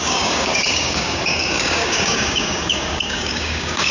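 Badminton rally: sharp hits of rackets on the shuttlecock, the loudest at the start and about four seconds in, with short squeaks of court shoes on the wooden floor between them.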